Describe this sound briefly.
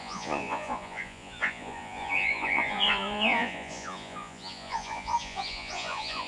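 A flock of chickens and roosters clucking and calling as they feed on scattered rice grain.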